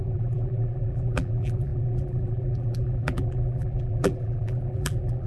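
Plastic retaining tabs on a Galaxy A70's midframe popping loose as a metal pry tool is worked around the phone's edge: a series of sharp, small clicks a second or so apart, some louder than others, over a steady low hum.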